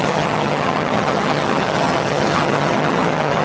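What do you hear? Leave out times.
Ocean waves breaking on a beach: a steady rushing surf.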